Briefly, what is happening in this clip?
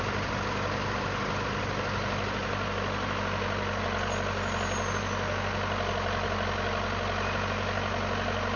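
Escorts backhoe loader's diesel engine running at a steady speed while it loads soil into a tipper truck.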